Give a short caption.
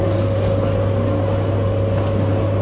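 Rotisserie oven running: a steady mechanical hum from its spit motor and gas burners, with a constant low drone and a faint steady higher tone.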